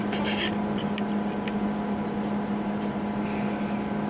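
A few faint scratches and light clicks in the first two seconds as test-lead probe tips are pressed onto the solder pads of an LED strip, over a steady low hum.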